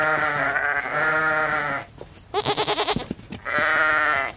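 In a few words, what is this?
sheep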